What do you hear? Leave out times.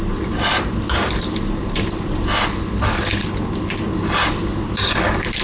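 A spoon stirring and scraping a creamy sauce in a small bowl.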